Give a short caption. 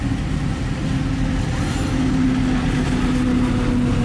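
A motor vehicle's engine running.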